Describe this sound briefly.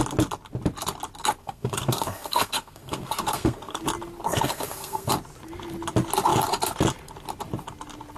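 Steel G-clamp screws being wound down by hand on a wooden cigar-box press, giving clusters of small clicks and light metal rattles from the sliding T-bar handles.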